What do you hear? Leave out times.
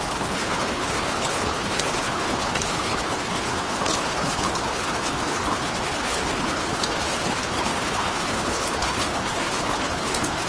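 Steady rain falling, an even hiss with scattered single drop ticks.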